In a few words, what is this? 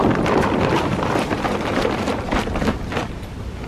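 tarp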